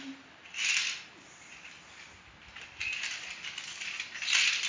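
Plastic toys clicking and rattling as they are handled, in short bursts about a second in and again from about three seconds on, loudest near the end.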